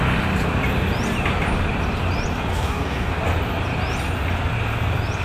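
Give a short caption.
Train rumbling steadily.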